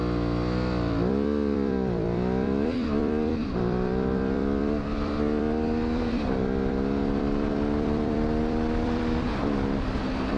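Modified Yamaha Byson motorcycle engine accelerating hard in sport riding mode, heard from the rider's helmet. The engine note climbs and drops sharply with several quick upshifts in the first four seconds, then holds a steady, slowly rising pitch at cruising speed, with a few brief throttle dips near the end.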